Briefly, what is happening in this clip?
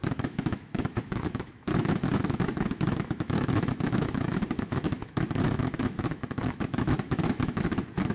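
Aerial fireworks display: a dense, rapid string of shell bursts and crackling.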